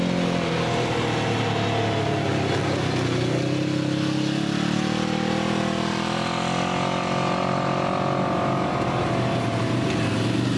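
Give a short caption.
Off-road vehicle engine running on a trail, its pitch rising and falling as the throttle opens and closes.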